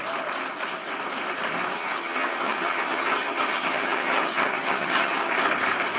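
Audience applauding in a meeting room.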